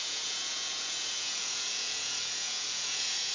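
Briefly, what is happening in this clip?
Festool-style plunge-cut track saw running under load as it rips lengthwise through a wide board, with the dust extractor pulling on the hose.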